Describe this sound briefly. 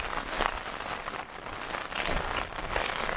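Rain pattering on the fabric of a small tent.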